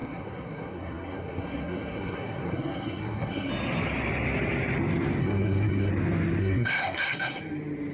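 A motor vehicle's engine growing steadily louder as it approaches, sounding two short horn toots in quick succession about seven seconds in, then falling in pitch.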